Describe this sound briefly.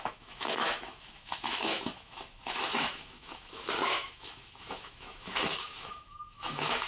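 Bubble-wrap packaging being handled and pulled open.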